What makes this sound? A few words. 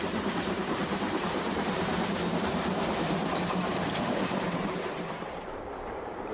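steam locomotive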